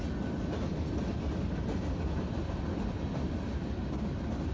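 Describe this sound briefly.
Freight train cars rolling past at a road crossing: a steady rumble of steel wheels with clickety-clack over the rail joints.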